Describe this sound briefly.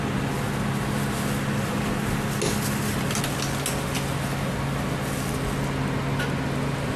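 Steady low hum of kitchen equipment.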